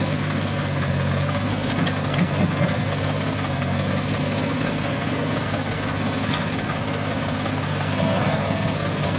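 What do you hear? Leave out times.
Diesel engines of a JCB 3DX backhoe loader and a John Deere tractor running steadily at idle, a constant low drone.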